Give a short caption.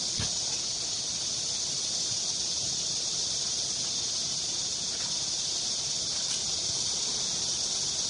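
A few sharp metal clicks and knocks as parts of a Honda GX35 four-stroke trimmer engine are fitted together by hand.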